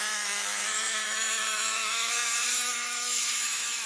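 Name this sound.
RC car engine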